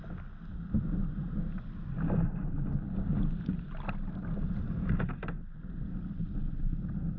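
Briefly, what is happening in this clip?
Small shore surf sloshing and slapping against a sea kayak's hull, picked up by a camera on the bow deck as a dense low rumble with sharp splashes.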